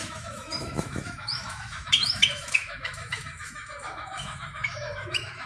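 Caged small birds chirping: a scatter of short, high chirps, several of them rising in pitch, with a brief rush of noise at the very start.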